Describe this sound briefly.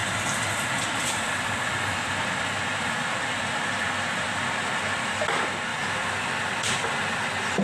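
Instant noodles cooking in a small aluminium pot of water on a gas stove, giving a steady hiss of boiling water and burner. A few sharp knocks and clicks come through, the plastic noodle server against the pot.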